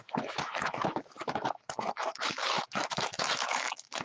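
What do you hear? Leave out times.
Trading-card pack wrappers and box wrapping crinkling and tearing as hands unwrap a hobby box and handle its foil packs: irregular crackles and rustles.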